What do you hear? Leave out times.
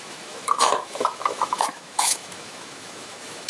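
Small hard plastic parts being handled: a string of light clicks and scrapes as a printer ribbon is fitted into its round plastic storage case.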